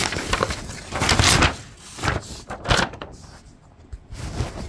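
Sheets of paper rustling and being handled, in irregular bursts, louder about a second in and again about two and a half seconds in.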